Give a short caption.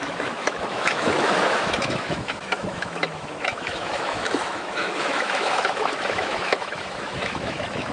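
Sea water rushing and splashing past the stern of a sailboat under way, with many small scattered clicks and knocks of metal as the bolts of the wind-vane steering gear are worked by hand.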